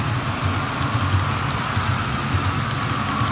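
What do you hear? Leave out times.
Model autorack cars rolling steadily along the track: a continuous light rumble with fine, rapid clicking of the small wheels over the rails.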